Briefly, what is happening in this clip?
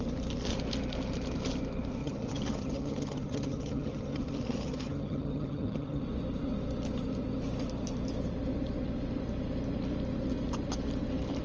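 Hcalory diesel air heater running with a steady low hum, with a few scattered clicks of something being handled.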